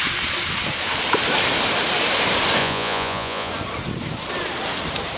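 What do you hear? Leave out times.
Small waves of the Pacific breaking and washing up over a pebble beach.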